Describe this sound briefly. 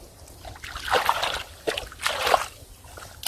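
Wet mud and shallow muddy water being worked through by hand and foot: irregular sloshing, squelching and dripping splashes.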